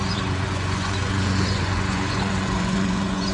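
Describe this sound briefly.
Steady low mechanical drone of a running machine, holding one pitch without change, with a few faint high ticks over it.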